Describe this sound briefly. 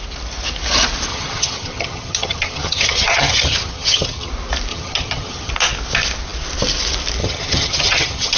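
Close handling noise: irregular rubbing, scraping and crackling with scattered small clicks and knocks as a vintage Wahl barber clipper is worked on by gloved hands over kraft paper, over a steady low hum.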